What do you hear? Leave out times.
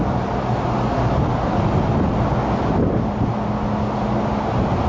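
Steady outdoor noise of road traffic on a causeway below, heard across water, under a low unchanging hum.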